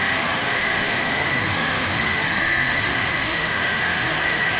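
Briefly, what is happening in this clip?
Boeing 767-400ER's General Electric CF6-80C2 turbofans running at taxi thrust.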